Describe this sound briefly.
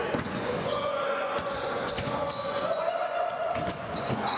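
A basketball being dribbled on a gym floor, with short impacts, over the voices of players and spectators, all echoing in a large sports hall.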